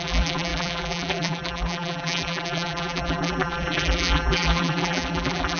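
Steady rain falling on a wet tent's fabric and the grass around it, with low rumbling wind noise on the microphone. It stops suddenly near the end.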